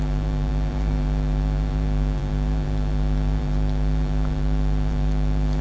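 A steady electrical mains hum, one unchanging low buzzing tone with its overtones.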